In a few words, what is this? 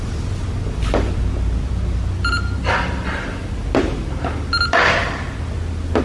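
paint thickness gauge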